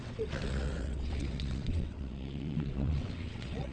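Wind rumbling on the microphone over a steady low hum, on open water.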